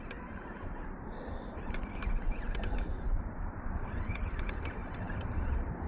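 Spinning reel being cranked to bring in a hooked fish, with faint metallic clicking and rattling in two spells, over a steady low rush of wind on the microphone.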